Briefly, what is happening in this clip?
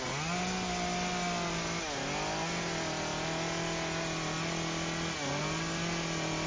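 Stihl MS 193 C two-stroke chainsaw running at high revs while carving a small block of wood.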